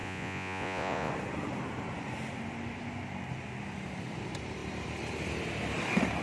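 Steady outdoor road-traffic noise from passing vehicles, with one short knock about six seconds in.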